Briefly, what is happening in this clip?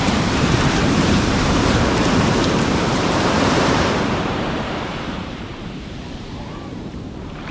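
Atlantic surf breaking and washing up a sandy beach in long swells of hiss and rush.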